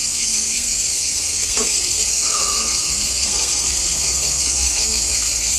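Steady, high-pitched chorus of crickets without a break, with a faint tap about two seconds in.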